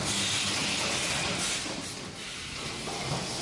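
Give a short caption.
EPS 3D panel machine's pneumatic cylinders cycling.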